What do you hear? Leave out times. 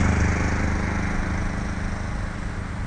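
A road vehicle driving past.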